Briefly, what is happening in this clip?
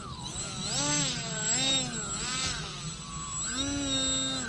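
Motor and propeller of a Polaris foam radio-control model plane.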